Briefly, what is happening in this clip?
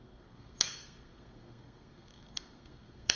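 Handheld pocket lighter being clicked over and over to make a flame.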